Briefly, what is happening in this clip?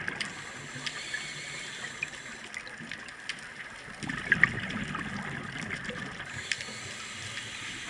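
Scuba diver breathing through a regulator underwater.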